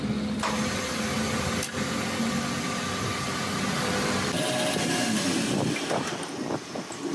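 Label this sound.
lathe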